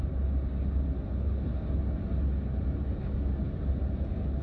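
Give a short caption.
Steady low rumble of a double-decker highway bus cruising on an expressway, engine and road drone heard from inside the cabin.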